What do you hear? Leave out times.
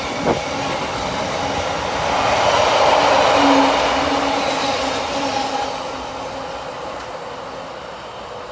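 Wheels of a long intermodal container freight train's flat wagons running past at speed: a continuous rumble that swells and eases as wagons go by.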